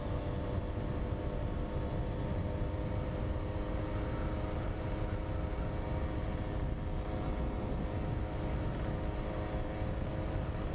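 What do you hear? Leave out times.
Two-stroke underbone motorcycle engine running steadily at cruising speed, with wind rush on the microphone.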